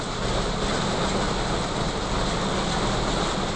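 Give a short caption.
Wheat threshing machine running steadily while threshing wheat: a loud, even mechanical rush with a low hum beneath.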